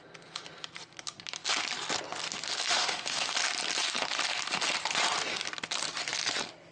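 Foil wrapper of a Panini Titanium hockey card pack crinkling and tearing as it is pulled open by hand: a few light rustles, then steady dense crinkling from about one and a half seconds in, stopping just before the end.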